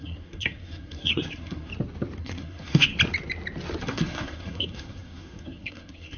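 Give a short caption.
Wyandotte chicks peeping continuously, many short high cheeps overlapping, with scattered sharp taps among them.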